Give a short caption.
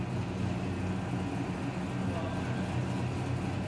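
A 1962 Chevrolet Biscayne wagon's engine idling at a steady, even pitch.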